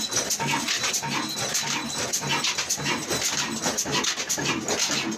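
Old Ruston-type stationary diesel engine running steadily: a low exhaust beat about twice a second under a fast, clattering run of mechanical ticks.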